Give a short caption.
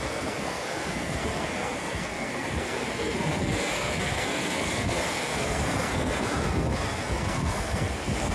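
Ocean surf crashing and foaming around rocks at the foot of a cliff.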